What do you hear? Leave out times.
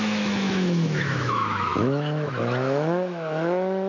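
Opel rally cars driving hard past the roadside, one after another. Their engines rev up through each gear, drop sharply at each shift, and fade and return as each car passes.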